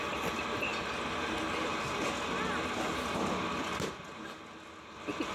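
Indistinct voices over steady outdoor background noise, with one sharp knock about three and a half seconds in, after which the noise briefly drops before returning.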